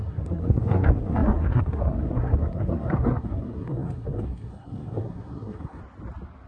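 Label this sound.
wind noise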